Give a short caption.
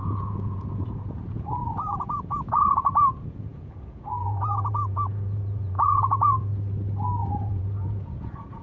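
Zebra dove (perkutut) cooing.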